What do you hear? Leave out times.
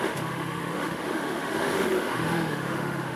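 Honda Pop 110i's small single-cylinder four-stroke engine running under way, recorded from the moving bike, its pitch rising and falling with the throttle.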